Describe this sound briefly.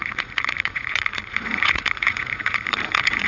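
Quad bike (ATV) riding over rough, grassy ground.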